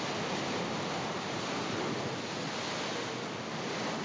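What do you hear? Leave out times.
Ocean surf breaking and washing over a black lava-rock shore.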